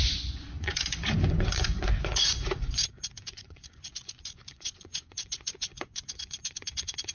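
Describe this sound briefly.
Hand ratchet loosening an intake-manifold bolt on a Ford 2.0 EcoBoost engine. Handling clatter and a sharp click come first.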